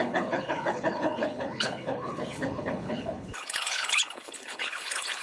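Chickens clucking, then after an abrupt break about three and a half seconds in, a few sharp, high-pitched bird squawks.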